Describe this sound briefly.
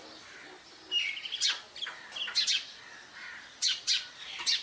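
Birds chirping with many short, high calls.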